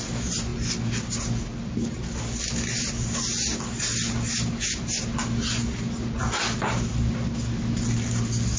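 Compressed baking soda being crumbled and rubbed between fingers, the powder crunching and sifting in soft, irregular scratchy strokes, with one louder crunch about six seconds in. A low steady hum sits underneath.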